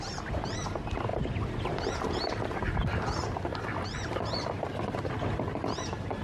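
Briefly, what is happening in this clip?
Ducklings peeping in short, high, arched chirps, often two in quick succession. Under them runs a dense, irregular clicking as their bills peck feed grains off the bottom of a plastic basin.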